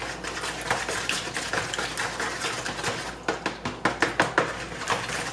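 A whisk beating eggs into Greek yogurt in a plastic mixing bowl: a rapid run of light clicks and taps as the wires strike the bowl, getting louder and quicker about three and a half seconds in.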